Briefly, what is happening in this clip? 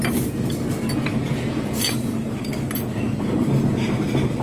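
Metal cutlery and ceramic plates clinking at a dining table, with a handful of sharp clinks scattered through, over the steady din of a busy buffet restaurant.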